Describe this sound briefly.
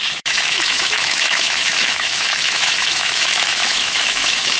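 Breaded onion rings deep-frying in a large wok of hot oil: a steady, dense sizzle and crackle of bubbling oil.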